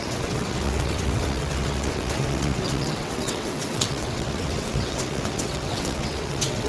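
Rain falling outside a window: a steady hiss with many sharp drips tapping on nearby surfaces, one louder tap about halfway through. A low rumble sits underneath for a few seconds early in the stretch.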